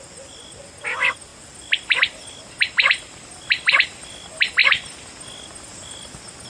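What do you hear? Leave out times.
Common quail calling over and over.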